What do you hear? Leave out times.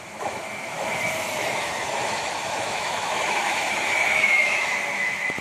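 Passenger train hauled by an electric locomotive approaching on the main line.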